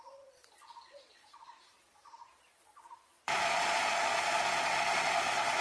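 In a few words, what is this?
engine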